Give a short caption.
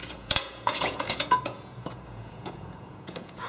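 Keys jangling and a key working the lock of a metal wall-mounted mailbox, with sharp metallic clicks and clinks as the box door is opened and shut again. Paper rustles in between as post is taken out.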